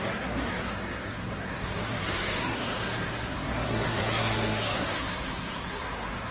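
Jet engines of an Airbus A321neo on final approach, heard as a steady distant rumble that swells a little about three and a half to four and a half seconds in.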